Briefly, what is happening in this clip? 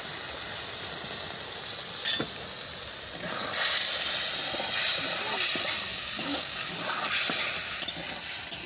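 Spice masala and small fish frying in hot oil in a steel kadai, sizzling, while a metal spoon stirs and scrapes with frequent clinks against the pan.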